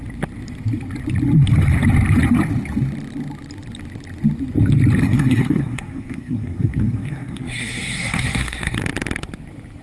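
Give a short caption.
Scuba diver breathing through a regulator underwater, heard through a GoPro's waterproof housing. Each inhale through the regulator hisses and each exhale is a low bubbling rumble, over a few slow breaths.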